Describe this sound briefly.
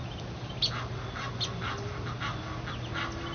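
A brood of Muscovy ducklings peeping: a rapid, irregular stream of short, high cheeps, over a steady low hum.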